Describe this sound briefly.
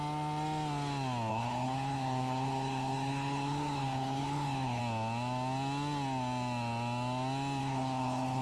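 Two-stroke gas chainsaw running flat out on straight pump gas with no oil mix and no air filter, its engine speed sagging and picking back up several times.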